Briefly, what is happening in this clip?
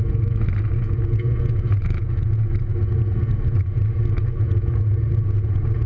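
Car engine and road noise heard from inside the cabin while driving at speed: a steady low drone that barely changes in pitch.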